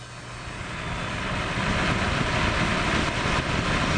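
Patton HF-50 electric fan heater switched straight to high: its fan motor and deeply pitched blades spin up, the rush of air growing louder over the first two seconds and then running steady.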